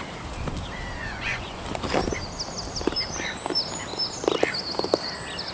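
Goats jostling on grass: scattered light steps and knocks, with a small bird chirping a quick run of high notes from about two and a half seconds in.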